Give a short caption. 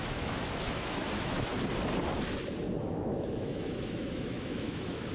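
Rushing whitewater of a river rapid heard from inside the run of a kayak, a loud continuous churning.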